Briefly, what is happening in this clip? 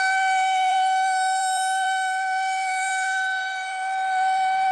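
Federal Signal 2001-130 rotating electromechanical siren sounding a steady alert tone, one unchanging pitch with strong overtones. The loudness shifts slightly as the horn turns.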